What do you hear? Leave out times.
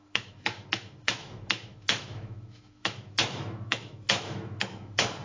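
Rubber mallet striking the dented, plastic-coated folded sheet-metal cover of an HP 3310B function generator, laid over an aluminium profile, to beat the dent out.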